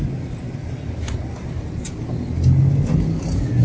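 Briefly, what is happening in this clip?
Motor vehicle engines and road noise.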